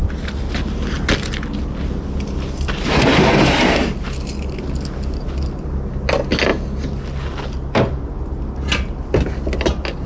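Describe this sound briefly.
Camping gear being handled at the back of a pickup truck: scattered clicks, knocks and clatter of items being moved and set down.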